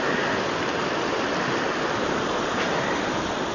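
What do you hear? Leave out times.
River current rushing steadily.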